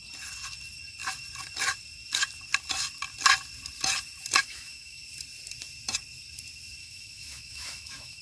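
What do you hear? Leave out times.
Scattered light clicks and clinks of hands handling fried tarantulas on a cast-iron plate, over a faint steady high-pitched whine.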